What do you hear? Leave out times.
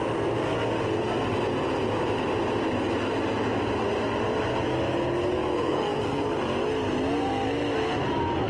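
A field of dirt late model race cars at speed, their V8 engines loud and steady, pitch wavering up and down as the cars go through the turns.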